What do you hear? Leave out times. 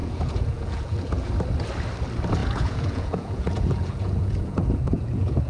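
Strong wind buffeting the microphone in a steady low rumble, with choppy surf splashing irregularly against the hull of a Hobie Adventure Island sailing kayak.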